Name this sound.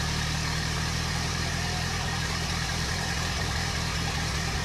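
tractor engine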